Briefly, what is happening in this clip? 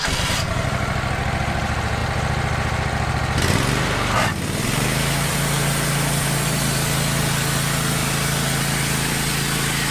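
Wood-Mizer LT15 band sawmill running.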